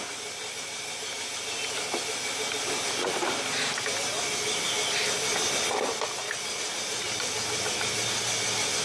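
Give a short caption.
A steady hiss that grows slowly louder, with a few light clicks and knocks from the plastic housing of a small chainsaw as it is handled and reassembled.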